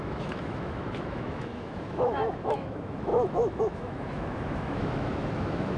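Steady wash of ocean surf breaking on a beach, with a few short, high-pitched vocal sounds about two to four seconds in.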